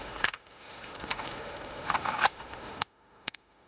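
A drinks can being picked up off dry leaves and its ring-pull fingered: light rustling and several sharp metallic clicks, with a second of near silence after a loud click about three seconds in.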